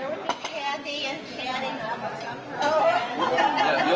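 Several people talking over one another around a dinner table, with a single sharp clink of tableware about half a second in; the voices grow louder about three seconds in.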